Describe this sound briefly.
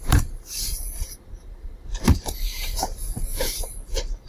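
Computer keyboard typing: a quick run of keystrokes.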